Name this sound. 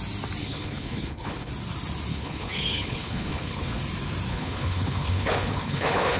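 machinery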